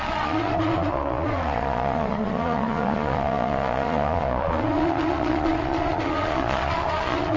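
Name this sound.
drift car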